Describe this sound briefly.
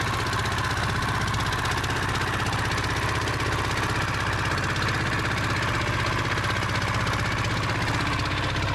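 Wooden fishing boat's engine running steadily under way, a loud, even, deep drone.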